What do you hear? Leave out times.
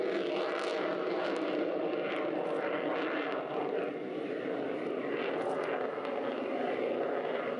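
Fighter jet's engine running at high power overhead, a loud, steady roar of jet noise.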